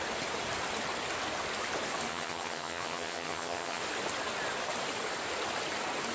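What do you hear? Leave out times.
Shallow stream water rushing steadily over the gravel bed, with water washing in and out of a plastic gold pan being panned for placer gold.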